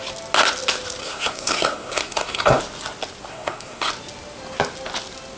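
Tarot cards being drawn from a deck and laid down on a cloth-covered table: scattered soft clicks and rustles of card stock, the loudest about half a second in and near the three-second mark.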